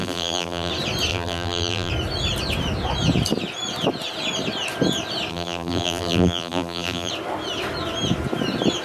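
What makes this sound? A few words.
bird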